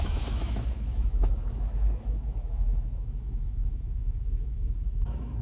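Steady low rumble inside an SUV's cabin, with a few faint clicks.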